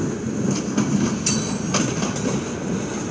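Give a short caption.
Freight cars of an Arkansas & Missouri train rolling past: a steady rumble with rapid clacking of wheels over the rail joints.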